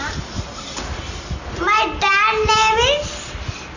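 A young boy speaking a short answer, his name-like words coming about two seconds in, over a faint low rumble of room noise.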